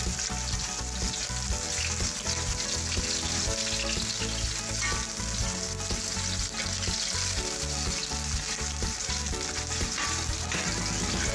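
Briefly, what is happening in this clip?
Garlic and onion frying in hot oil in a stainless steel wok, sizzling and crackling steadily, with a metal spoon stirring and scraping against the pan.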